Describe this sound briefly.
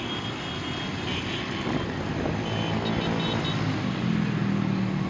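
A stream of motorcycles riding past one after another, their engines running and revving.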